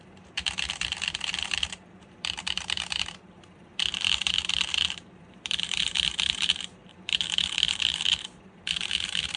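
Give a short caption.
Typing on a custom mechanical keyboard with SWK Ghost Dragon switches, an aluminum top-mount plate and KKB Vibrato keycaps. It starts with short runs of fast keystrokes.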